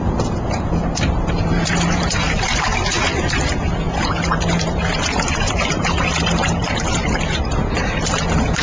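Water splashing and sloshing in a small inflatable paddling pool as a toddler slaps it with his hands: scattered short splashes, with a louder burst of splashing near the end.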